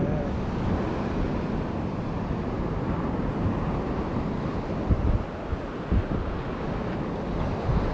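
Ocean surf breaking and foamy wash running up over the sand, a steady rushing sound. Wind buffets the microphone with a few low thumps midway.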